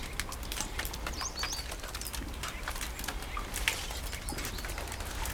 Piramida, Maribor, Slovenia - drops onto things
drops (and brick) dripping from a damaged old roof onto different kind of things - pipes, stones, jars, toad - human and sheep voices from afar